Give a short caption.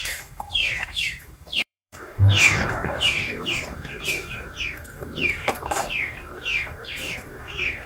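Chicks peeping faintly.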